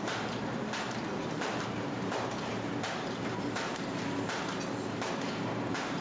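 Automatic paper bag making machine running, with a steady mechanical clatter and a regular knock repeating about one and a half times a second.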